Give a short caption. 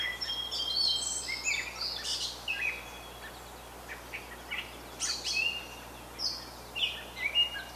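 Several small birds singing and calling: clusters of short, high chirps and trills with brief pauses between them, over a faint outdoor background.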